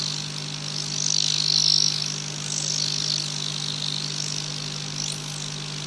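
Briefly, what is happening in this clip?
Hot air rework station blowing while a charging socket is heated off a phone's circuit board: a steady fan hum with a wavering hiss of air.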